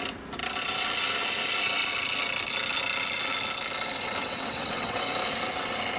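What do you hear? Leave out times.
Rikon slow-speed bench grinder (1725 rpm, half horsepower) running with a steady hum while the wing of a bowl gouge, held in a sharpening jig, is ground against the wheel, giving a bright hissing grind.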